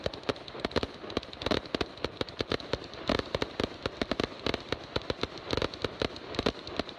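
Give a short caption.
Fireworks display firing a dense, continuous barrage.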